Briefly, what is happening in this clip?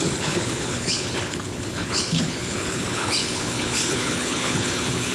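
Scattered light taps and knocks as a toddler moves about inside a plastic playhouse, with faint rustling between them.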